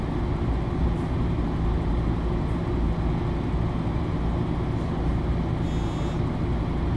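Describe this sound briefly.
MAN Lions City A21 NL323 city bus's diesel engine running steadily, heard from inside the bus.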